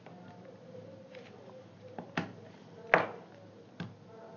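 A few sharp plastic clicks and snaps as the front grille of a Philips BT64 Bluetooth speaker is pried off its housing with a pry tool, the loudest snap a little past three seconds in, as the grille clips let go.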